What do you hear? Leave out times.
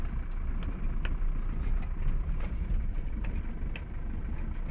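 Car cabin noise while driving slowly on a rough gravel road: a steady low rumble of tyres and engine, with scattered small clicks and knocks.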